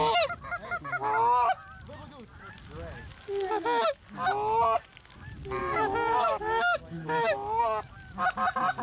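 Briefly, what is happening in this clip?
Canada goose honks and clucks in rapid, loud, repeated runs, with short pauses between the runs.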